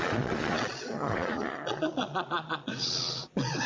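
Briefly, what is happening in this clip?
A person jumping into a swimming pool.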